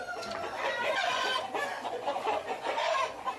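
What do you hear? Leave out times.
Young gà nòi fighting-breed roosters (stags) clucking and calling in their pens, with some crowing.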